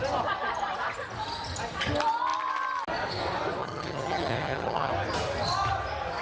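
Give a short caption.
Basketball dribbled on a hardwood gym floor, with players and spectators shouting in a large echoing sports hall.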